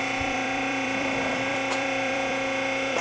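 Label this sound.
electric hum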